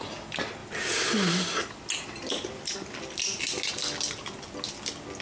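Close-miked eating sounds: small clicks and crackles of a balut's eggshell being peeled off by hand, with wet chewing and mouth noises, and a short hum about a second in.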